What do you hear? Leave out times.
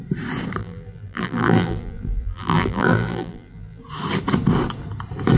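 Kitchen knife slicing a green bell pepper into strips on a wooden cutting board, each cut ending in a sharp knock of the blade on the board.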